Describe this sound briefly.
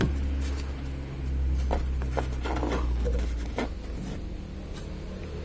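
Sharp metal clicks and clinks as centrifugal clutch shoes are fitted onto a motorcycle clutch carrier plate by hand.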